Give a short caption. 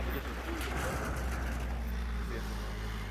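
Engine of a truck-mounted forklift running steadily as it drives across a dirt yard, a deep, even drone.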